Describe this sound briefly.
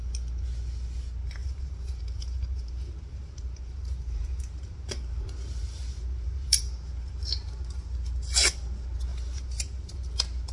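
Scattered small clicks and light metallic ticks from a plastic clothing security tag being worked apart by hand, its pin, spring and cap coming loose.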